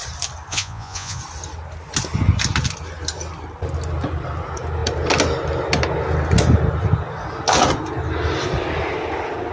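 Footsteps on a debris-strewn floor, with scattered sharp clicks and knocks and a low steady hum underneath.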